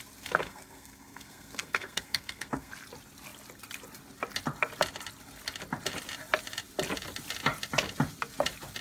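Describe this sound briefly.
A spoon stirring thick chili of ground turkey, beans and tomatoes in a slow cooker's black crock.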